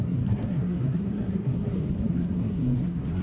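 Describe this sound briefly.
Airbus A350-900 airliner cabin noise while taxiing: a steady low rumble from its Rolls-Royce Trent XWB engines at taxi power and the aircraft rolling on the taxiway, heard from inside the cabin.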